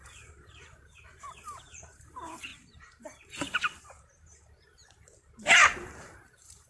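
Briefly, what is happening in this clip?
Domestic chickens calling.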